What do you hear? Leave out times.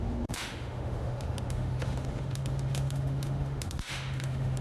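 Campfire crackling, burning wood giving many sharp, irregular pops and snaps.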